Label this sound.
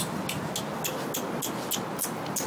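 squirrel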